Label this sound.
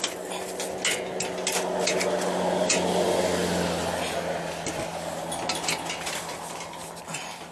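mechanical hum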